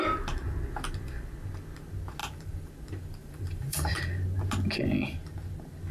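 Scattered single clicks of computer keyboard keys, a few seconds apart, with one sharper click about three and a half seconds in. A loud shouted word ends just as the clicks begin.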